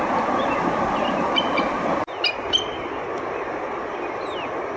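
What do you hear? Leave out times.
Short, high bird chirps scattered over a steady rushing noise, likely the river.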